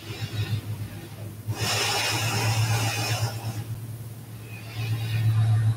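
Slow, faint breaths of a person holding a reclined yoga pose: a long breath in the middle and another beginning near the end, over a steady low electrical hum.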